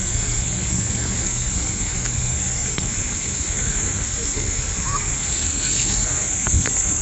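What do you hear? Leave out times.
Steady, high-pitched chorus of summer insects trilling without a break.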